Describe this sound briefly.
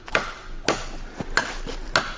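Orford Eban parang chopping through a felled log about 3½ inches thick.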